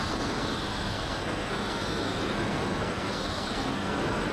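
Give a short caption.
Steady rush of wind over the microphone of a camera mounted on the wing of a Bixler 2 RC plane in flight. The plane's brushless electric motor and propeller run underneath as a faint steady hum.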